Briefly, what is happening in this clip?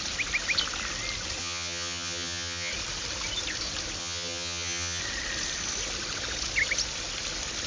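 Garden pond water splashing and trickling steadily.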